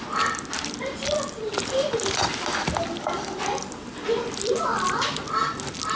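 Silicone spatula stirring and folding a mayonnaise-dressed pasta salad in a stainless steel bowl: faint, soft wet scraping with scattered light clicks against the bowl. Faint voices in the background.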